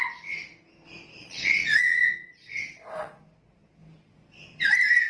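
Black-capped lory calling: a string of loud whistled calls mixed with harsher notes, about five in all, the last and loudest about four and a half seconds in, then it falls silent.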